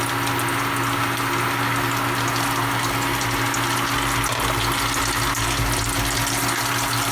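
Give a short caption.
Eggs and a thin wrapper sheet frying in a nonstick pan: a steady sizzle over a steady low hum.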